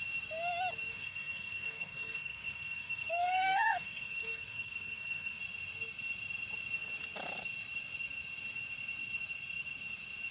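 A steady high-pitched drone of insects, typical of cicadas in tropical forest, runs throughout. Two short macaque calls rise and then fall, about a half and three and a half seconds in, and there is a single click near the end.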